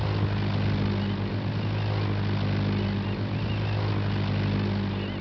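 Twin-engine propeller airplane's engines running with a steady drone as it comes in to land.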